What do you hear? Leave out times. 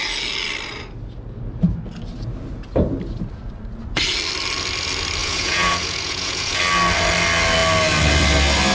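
Ryobi angle grinder with a 1 mm cutoff wheel cutting through an aluminium boat dash panel.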